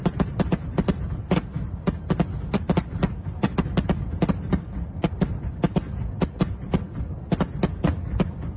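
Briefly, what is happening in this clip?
Small explosions going off in a distant blaze.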